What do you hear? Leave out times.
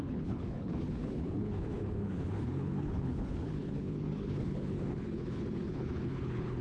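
Yamaha EX Sport WaveRunner's 1049 cc three-cylinder four-stroke TR-1 engine running under way, with wind buffeting the microphone and water rushing past the hull.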